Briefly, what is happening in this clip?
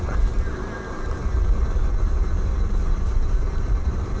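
Steady low wind rumble buffeting the microphone of a moving e-bike.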